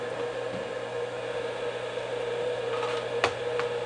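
A steady mechanical hum with a held tone, and a sharp click about three and a half seconds in, followed by a fainter one.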